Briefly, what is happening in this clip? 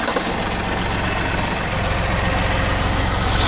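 Compact tractor's engine running steadily while its loader lifts a truck engine on a chain.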